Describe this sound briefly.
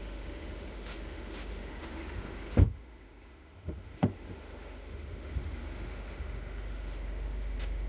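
A 2006 Kia Sportage's engine idling steadily, broken by a few sharp thumps of its doors being shut.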